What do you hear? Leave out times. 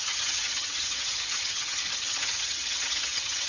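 Beef burger patty frying in a pan, sizzling with a steady, even hiss.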